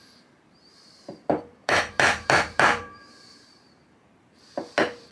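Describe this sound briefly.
Hammer taps on a wooden block, in several bursts of quick sharp knocks, driving a tight-fitting extractor into place on a Carcano rifle bolt.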